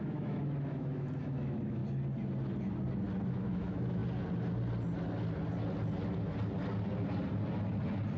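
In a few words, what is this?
airplane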